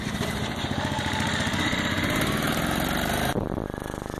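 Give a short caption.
Homemade racing lawn mower's engine revving hard as it accelerates over rough dirt, easing off and picking up again several times.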